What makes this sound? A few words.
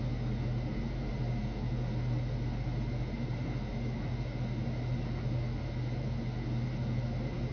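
hum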